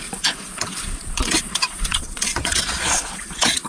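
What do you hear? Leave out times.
Someone eating: irregular crunching and chewing, with scattered sharp clicks.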